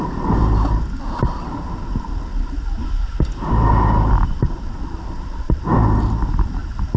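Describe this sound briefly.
Underwater sound of a scuba diver breathing.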